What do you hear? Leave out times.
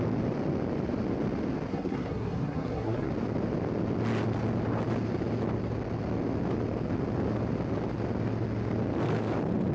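Loud rush of wind through the open door of a small high-wing plane in flight, buffeting the microphone.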